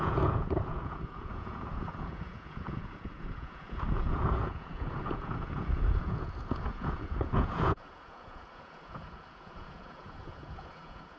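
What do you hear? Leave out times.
River water running over shallow riffles, with wind gusting against the microphone in rumbling surges. The sound changes abruptly several times.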